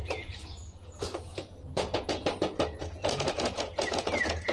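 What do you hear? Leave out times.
Clear plastic blister packaging crackling and clicking as action figures are handled and pulled out of their moulded tray. Birds call now and then in the background.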